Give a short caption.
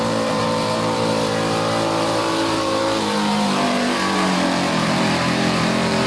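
1978 Chevrolet pickup's engine running hard at high revs as it drags a weight-transfer pulling sled. The engine note climbs, holds.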